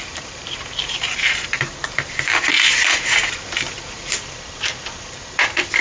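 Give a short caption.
Small metal fishing tackle (hooks and the thin arms of a fishing rig) clicking and scraping as fingers handle it and attach the hooks, against a hard tabletop. Bursts of quick light ticks come and go, with short quiet gaps between them.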